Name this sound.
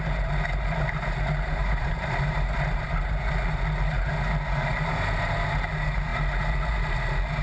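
dune buggy engine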